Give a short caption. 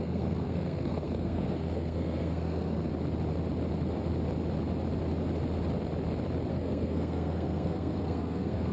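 Cessna 172's piston engine and propeller running at takeoff power during the takeoff run and lift-off, heard from outside under the wing.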